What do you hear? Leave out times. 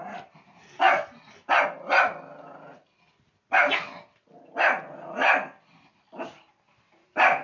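A shih-tzu barking over and over, about fifteen sharp barks, growling in between: she is barking at her own reflection in a mirror.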